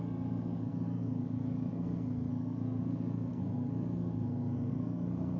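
Turbocharged Dodge Neon's four-cylinder engine running steadily, heard from inside the cabin, its pitch holding without any revving.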